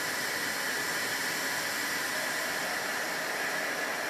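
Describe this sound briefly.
The Handley Page Victor's Rolls-Royce Conway jet engines running, heard inside the cockpit: a dense rushing noise with a steady high whine.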